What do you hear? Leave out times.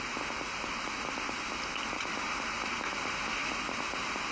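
Steady hiss with light crackling and small clicks: the background noise of the recording itself.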